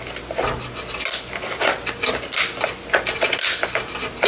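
Kitchen shears snipping along a cooked king crab leg, cutting through the spiny shell: a run of sharp, crisp cracks, about two a second, starting about half a second in.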